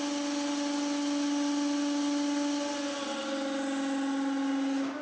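150-ton hydraulic press's electric pump running steadily with a strong hum and hiss as the ram comes down on a copper-steel-copper stack. About three seconds in its pitch drops slightly as the ram meets the metal and the load builds, and just after five seconds the hiss cuts off abruptly.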